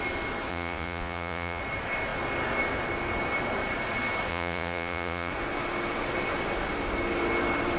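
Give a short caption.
Jet airliner engines at takeoff power.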